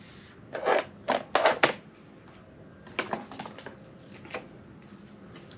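Short clicks, taps and rustles of hands handling things on a workbench. They come in quick clusters about a half to one and a half seconds in and again around three seconds in, with a few scattered ticks after.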